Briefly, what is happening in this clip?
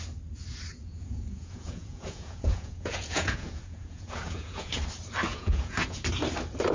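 Hands fitting and handling a Sim2 HT300E projector's plastic housing.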